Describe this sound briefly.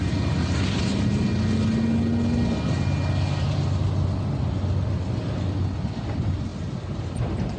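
Distant Union Pacific diesel freight locomotives running with a low, steady drone that slowly fades as the train moves away.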